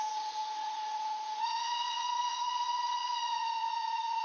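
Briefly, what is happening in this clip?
Narrow-gauge steam locomotive's whistle blowing long blasts.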